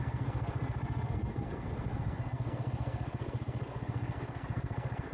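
Motorcycle engine running steadily under way, its firing pulses fast and even, easing off briefly near the end.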